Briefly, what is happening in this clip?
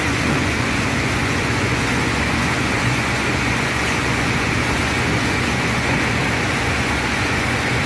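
A heavy stream of rainwater pouring down and splashing onto wet concrete, a steady gushing that keeps the same level throughout.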